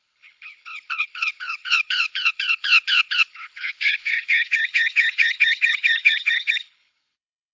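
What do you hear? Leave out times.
Eurasian wryneck singing.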